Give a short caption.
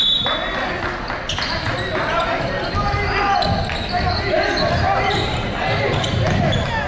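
Basketball game sounds in a gym: the ball bouncing on the hardwood court and sneakers squeaking, under spectators' chatter that echoes in the hall.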